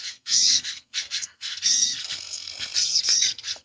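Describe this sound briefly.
Bird-luring recording of small garden songbirds calling together, a mix of sunbird, prinia and sooty-headed bulbul calls: rapid, high, repeated chirping notes layered over one another.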